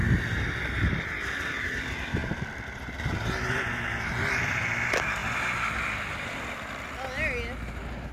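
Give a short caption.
Snowmobile engine running nearby.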